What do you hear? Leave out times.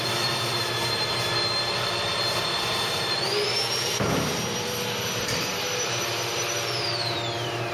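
Hydraulic scrap metal baler running.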